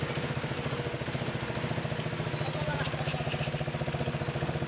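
Motorcycle engine idling with a steady, rapid, even pulse.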